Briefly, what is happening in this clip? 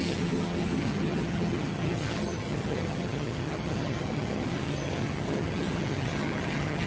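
BNSF freight train's covered hopper cars rolling past close by.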